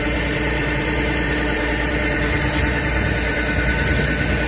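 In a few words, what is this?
combine harvester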